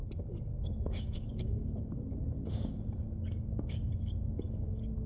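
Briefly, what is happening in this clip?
A tennis rally on a hard court: sharp pops of racket strings striking the ball and quick footsteps and shoe scuffs on the court surface.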